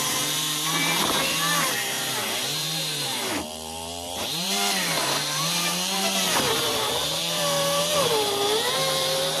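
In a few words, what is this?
chainsaw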